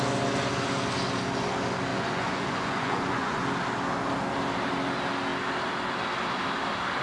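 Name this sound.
vehicle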